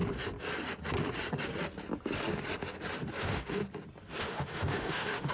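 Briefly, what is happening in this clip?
Irregular rubbing and scraping as the underhood work light of an old GMC/Chevy truck is worked back into its plastic housing by hand, a stiff fit because the unit is old.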